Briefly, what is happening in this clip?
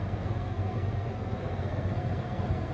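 Liebherr 964 crawler excavator's diesel engine running steadily as the machine slews its upper structure and moves its boom.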